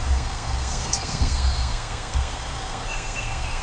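Spring woodland ambience: a steady low rumble under a short burst of high bird chirps about a second in, and a faint thin high tone near the end.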